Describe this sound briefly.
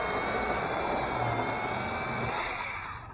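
Bauer cordless electric chainsaw running and cutting into a log.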